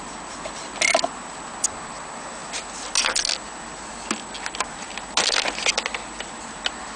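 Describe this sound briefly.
Handling noise from a Singer Tempo 20 sewing machine and its power cord.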